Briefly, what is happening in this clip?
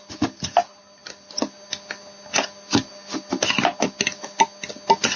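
Scattered small clicks and light taps of hand-soldering work on a small circuit board.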